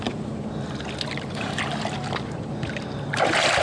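A released muskie kicks free of a hand at the surface, a loud splash of water about three seconds in. Before it, only a few faint knocks.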